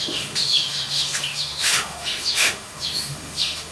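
Songbirds chirping and singing, a string of short repeated chirps, with two short clicks about two seconds in.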